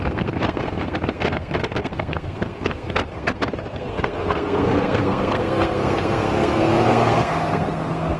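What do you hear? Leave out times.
Diesel pickup truck running down the road at speed, its engine note steady over road and wind noise.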